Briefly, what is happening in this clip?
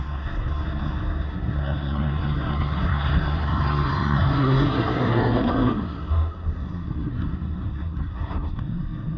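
ATV engine accelerating.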